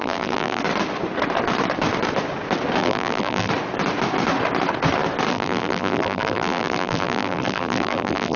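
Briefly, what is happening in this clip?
Daytime aerial firework salute (an Italian 'diana').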